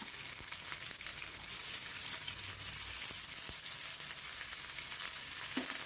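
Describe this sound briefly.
Chopped onions frying in hot oil with cumin seeds in a non-stick kadai: a steady sizzle with fine crackles.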